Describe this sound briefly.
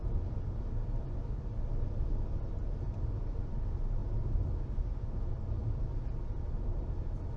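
Steady low rumble of a car cruising at highway speed, tyre and engine noise heard from inside the cabin.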